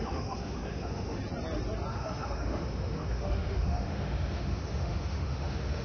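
Steady rushing noise of road traffic, with faint, indistinct voices of people talking.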